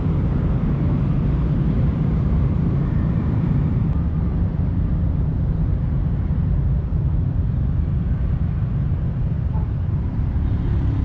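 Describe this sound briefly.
Busy road traffic: many motor scooter and car engines running and passing in a steady, dense roar of noise.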